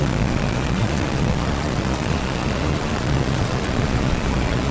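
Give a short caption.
Steady heavy rain, a dense even hiss, with a low rumble beneath it that swells a few times.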